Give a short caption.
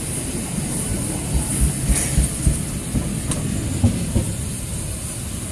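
Narrow-gauge steam train rolling through a station: a low running rumble with sharp wheel clacks over rail joints and points, and a steady high hiss.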